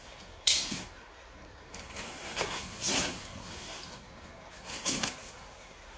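Cardboard box being opened by hand: a sharp click about half a second in, then a few short bouts of scraping and rustling as the packing tape and cardboard flaps are worked open.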